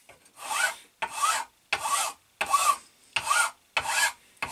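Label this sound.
file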